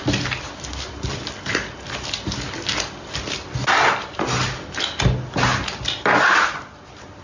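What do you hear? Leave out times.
Gloved hands kneading pide dough on a wooden worktop: irregular soft pats and knocks as the crumbly dough is pressed and gathered, with a few louder knocks.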